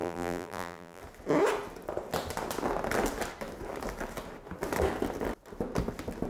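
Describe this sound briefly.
Inflated latex balloons squeaking and rubbing against one another, with soft thumps, as balloon clusters are twisted onto a spiral balloon garland and the arch is handled.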